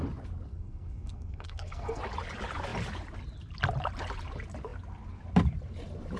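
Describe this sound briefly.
Kayak paddle strokes dipping and swishing through the water, with two sharp knocks.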